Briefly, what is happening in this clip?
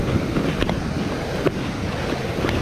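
Wind buffeting the microphone over the wash of shallow surf breaking and running around.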